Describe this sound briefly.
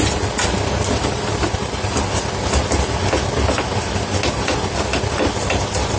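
Scattered clicks, taps and knocks of screwdrivers and small screws being handled while a metal bracket is unscrewed inside a point-of-sale computer's case, over a faint steady low hum.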